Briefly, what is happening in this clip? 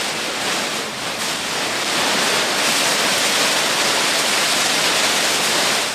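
Heaps of thin plastic bags rustling as they are gathered up and shoved about on a hard floor.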